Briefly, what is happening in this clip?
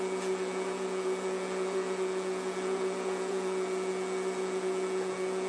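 Countertop electric blender running at a steady speed, blending a liquid ice-cream base, with an even motor hum.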